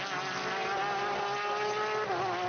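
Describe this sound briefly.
GT race cars running at speed past the track, one after another, including a Corvette C7.R with its V8 and a Porsche 911 RSR with its flat-six. Engine pitch climbs and drops repeatedly through the gear changes.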